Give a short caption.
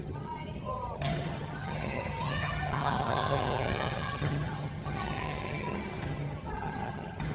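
Indoor volleyball rally.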